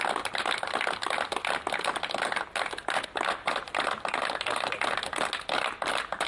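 A group of about a dozen people clapping their hands together: a fast, uneven patter of many overlapping claps that keeps going without a break.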